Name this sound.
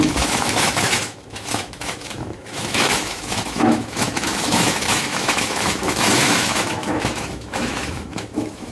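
plastic wrap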